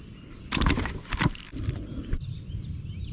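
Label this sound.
handling noise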